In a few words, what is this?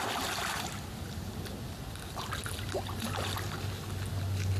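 fish splashing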